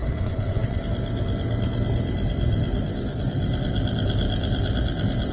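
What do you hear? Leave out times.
Magnetic stirrer running steadily, its motor giving a constant hum and low rumble as the stir bar spins in a beaker, stirring aluminium nitrate and sugar solutions.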